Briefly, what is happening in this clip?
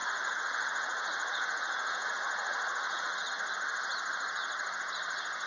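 Steady outdoor background hiss, even and unbroken.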